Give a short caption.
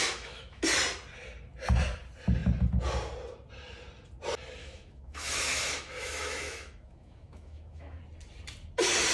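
A man's forceful gasping breaths, each a short sharp blast, as he strains through heavy kettlebell cleans, squats and push presses.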